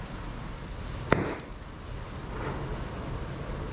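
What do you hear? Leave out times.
Steady mechanical running noise, broken by three loud bursts of hissing that start and stop abruptly.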